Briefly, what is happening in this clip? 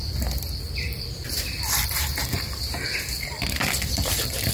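Hands handling and rubbing seasoning into raw whole fish on a plastic tray.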